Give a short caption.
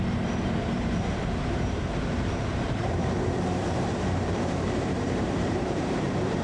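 FS E.656 rheostatic electric locomotive hauling a train.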